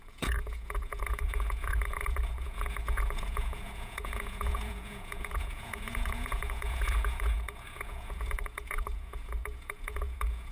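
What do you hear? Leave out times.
Wind buffeting an action camera's microphone on a descending mountain bike, with a steady low rumble, the rattle and clatter of the bike over a rough, stony dirt trail, and tyres on gravel.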